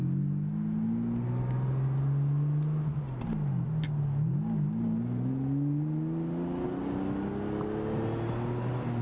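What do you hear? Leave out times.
Ferrari 550 Maranello's V12 engine heard from inside the cabin, pulling hard under acceleration.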